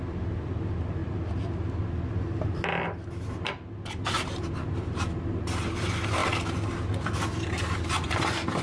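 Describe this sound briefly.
Packaging handled by hand: plastic bags and wrap crinkling, cardboard and a foam insert scraping, and small hard parts clicking down on a stone countertop, in irregular bursts over a steady low hum.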